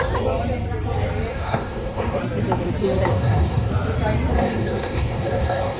Soundscapes > Urban
Esta caminata dentro del Mercado de la Sierra, un mercado con mucha historia que surge en 1970. Sonidos típicos de un día común de la semana. Se escuchan sonidos de tacos, taquerías, taqueros, licuados, personas conversando tanto adultos como niños jugando. Audio realizado por Dalia Velazquez. This walk through the Mercado de la Sierra, a market steeped in history that opened in 1970. Typical sounds of an ordinary weekday. You can hear the sounds of tacos, taquerias, taqueros, smoothies, and people chatting, both adults and children playing. Audio by Dalia Velazquez